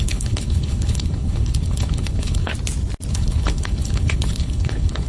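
Wood fire crackling in a fireplace: irregular sharp pops and snaps over a steady low rumble, with a split-second gap just past halfway.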